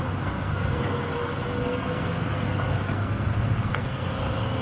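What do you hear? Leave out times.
International DT466 diesel engine running steadily, a low even note, while the truck's National Crane is worked, with a faint whining tone that wavers in pitch as the boom moves.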